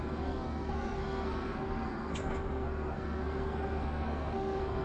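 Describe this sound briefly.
Steady machine hum with a low rumble and a few faint steady tones, typical of riding a ski chairlift.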